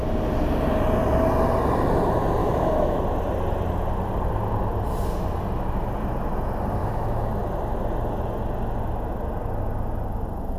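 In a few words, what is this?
car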